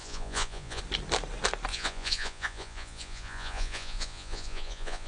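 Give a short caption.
Close-miked eating sounds of a cream-topped purple crepe cake being bitten and chewed: many short, irregular mouth clicks and smacks.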